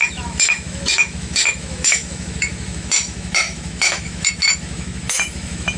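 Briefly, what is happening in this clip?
Hammer striking steel on an anvil.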